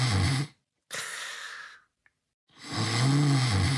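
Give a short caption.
A man snoring in his sleep.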